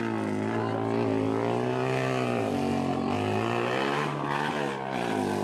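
A motorcycle tricycle's engine revving hard in an off-road race, its pitch rising and falling. It drops back twice, about three seconds in and again near the end, then picks up.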